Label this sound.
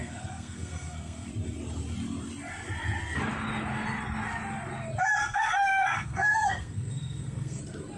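rooster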